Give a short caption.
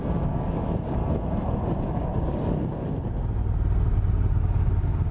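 Motorcycle riding sound from the bike's own camera: a dense rush of wind and engine noise.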